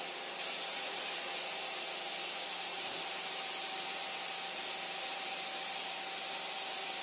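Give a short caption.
Vertical machining center running: a steady whirring hiss with a constant mid-pitched whine.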